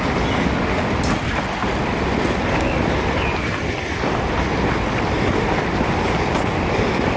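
Wind on the microphone, a steady low rumble and hiss, with a few faint ticks of footsteps on the dirt path.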